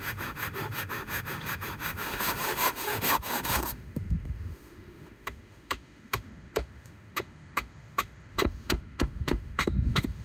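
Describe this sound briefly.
Small axe chopping at a wooden pole on a stump chopping block.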